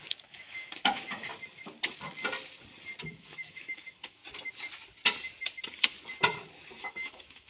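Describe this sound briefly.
Oil palm fruit bunches being pitched by hand and with a spiked pole up into a dump truck's loaded bed, giving irregular thuds and knocks as they are speared and land.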